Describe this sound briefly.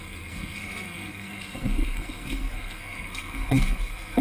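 Irregular knocks and rubbing of hands handling a motorcycle's fairing and windscreen close to a bike-mounted camera, over a low steady rumble.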